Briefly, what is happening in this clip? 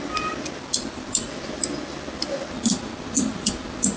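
Small magnetic balls clicking against each other as fingers pull apart and press together a cluster of them: scattered sharp single clicks.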